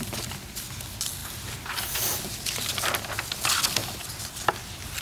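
Sheets of paper rustling and shuffling as documents are sorted and handed over, with a sharp tap near the end.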